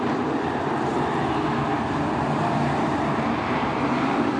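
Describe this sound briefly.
Several BriSCA F1 stock cars' V8 engines running together, loud and steady with no big revs or pauses.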